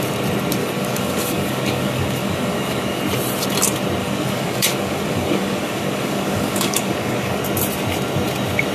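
Grilled mutton pieces being tossed and mixed by hand in a stainless steel bowl: soft squishing with a few sharp clicks against the steel, the loudest about four and a half seconds in, over a steady hum.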